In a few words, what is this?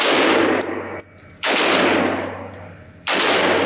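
rifle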